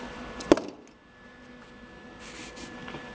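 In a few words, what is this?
tubing bender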